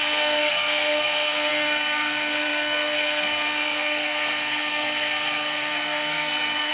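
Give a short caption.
Two 4.5 kW water-cooled CNC router spindles running with a steady whine while their bits carve 3D relief panels into a wood board, with the noise of the cutting underneath.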